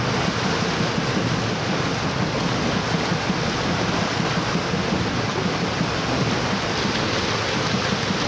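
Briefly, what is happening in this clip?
Steady rushing and splashing of water churned up by the steam paddle boat PS Waimarie under way.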